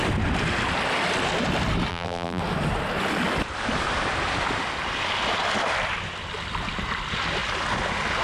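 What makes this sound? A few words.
lake waves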